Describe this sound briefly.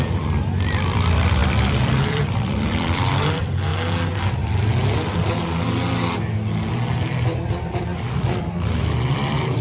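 Demolition-derby compact cars revving their engines hard as they push and ram each other, with a few sharp bangs of car bodies hitting.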